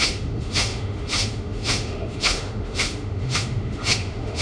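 Bhelpuri being tossed in a bowl: dry puffed rice with chopped onion, peanuts and namkeen rustling and sliding. There are nine even swishes, about two a second.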